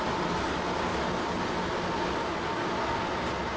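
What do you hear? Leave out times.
Airport tram car running, heard from inside the cabin: a steady rumble of wheels and drive with a held whine over it.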